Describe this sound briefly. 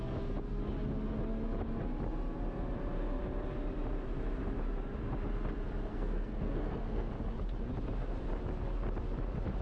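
R53 Mini Cooper S's supercharged four-cylinder engine running hard at track speed, heard inside the cabin under heavy wind and road noise.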